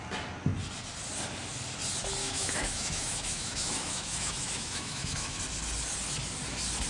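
Chalkboard duster rubbed back and forth over a blackboard, wiping off chalk: a steady scrubbing noise made of many quick strokes that picks up about a second in.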